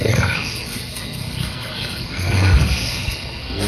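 Domestic cat purring while being stroked on the head: a low rumble that swells twice.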